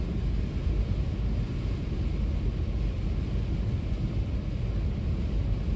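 Steady car interior noise at expressway speed in heavy rain: a low rumble of tyres on the wet road with wind and rain noise over it.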